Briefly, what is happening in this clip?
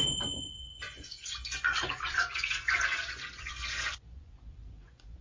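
A sharp metal clank with a brief ringing tone.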